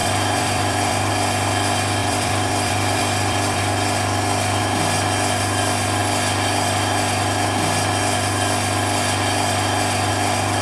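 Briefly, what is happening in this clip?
Electric vacuum pump running steadily with a low hum while it draws down the vacuum chamber.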